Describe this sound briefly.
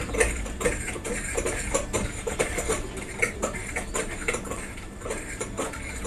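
Electric hand mixer running in a bowl of wet cake-batter ingredients, its beaters ticking and rattling rapidly against the bowl.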